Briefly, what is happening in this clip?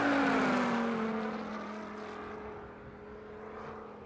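A large-scale RC Sea Fury's 250cc Moki radial petrol engine, geared down through a planetary gearbox to a five-blade propeller, running at speed in flight. It makes two fly-by passes.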